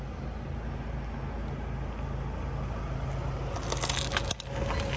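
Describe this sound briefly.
A car's engine running as the car rolls slowly forward, growing steadily louder.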